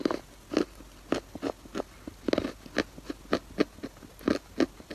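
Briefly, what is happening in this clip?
Close-miked chewing of crunchy chalk clay in the mouth.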